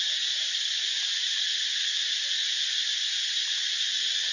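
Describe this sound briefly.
Outdoor insect chorus: a steady, high-pitched buzzing drone that does not change.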